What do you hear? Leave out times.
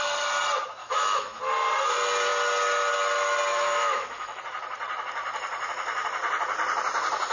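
Sound-equipped HO-scale model of a Santa Fe 3800-class 2-10-4 steam locomotive sounding its steam whistle: two long blasts, a short one and a long one, the grade-crossing signal. After the whistle, the train rolls past with a rumble and a fast, regular clicking of wheels on the track that builds as the cars come by.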